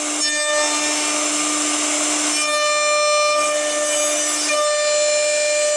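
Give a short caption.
CNC router's HSD spindle running with a steady high whine while the cutter mills along a frame profile, over a rushing hiss of cutting.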